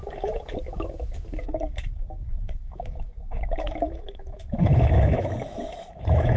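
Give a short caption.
Underwater recording of a scuba diver breathing through a regulator: bubbles gurgling and crackling.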